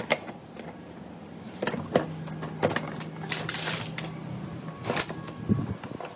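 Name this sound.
gas torch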